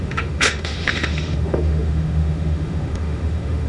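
A wooden match struck on a matchbox: a short scrape and a sharp strike about half a second in, then a brief hiss as it catches, over a steady low background rumble.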